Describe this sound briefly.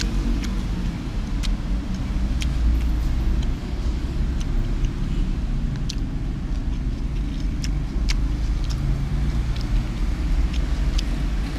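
Steady low rumble of road traffic.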